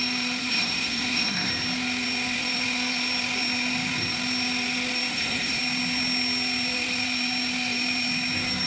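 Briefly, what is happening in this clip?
CNC wood router spindle running with a steady, even whine of several fixed tones as its small bit cuts engraved grooves into a wooden door panel.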